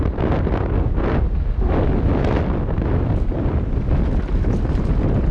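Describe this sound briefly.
Wind buffeting the action camera's microphone as a mountain bike descends a dry dirt and loose-rock trail at speed, under frequent knocks and rattles from the bike and tyres over the rough ground.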